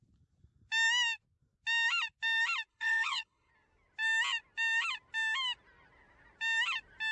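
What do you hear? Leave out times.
Hand-blown goose call sounding short, sharply broken honks in runs of three or four, calling in geese unseen in fog.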